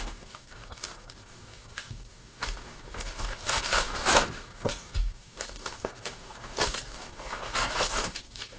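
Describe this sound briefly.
Plastic-wrapped baseball card packs crinkling and rustling as they are handled, pulled out of a hobby box and set down, with a few louder tearing-like bursts and light taps.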